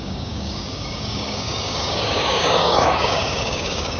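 Traxxas Mini E-Revo VXL 1/16 brushless RC truck running on pavement: a high electric-motor whine that bends in pitch over tyre noise, swelling to a peak about three seconds in and then fading as it passes.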